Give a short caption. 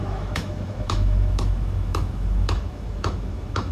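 A garden stake being tapped into the soil with a small hand-held block.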